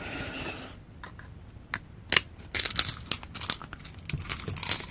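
Pliers gripping and wrenching the metal bayonet cap off an LED bulb's plastic body. A couple of single clicks about two seconds in, then a rapid, irregular run of sharp clicks as the cap is worked loose.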